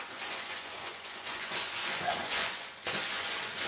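Clear plastic bags crinkling as they are gathered up and moved by hand. The bags hold the kit's screws, nuts and bolts. The sound is an irregular, continuous rustle.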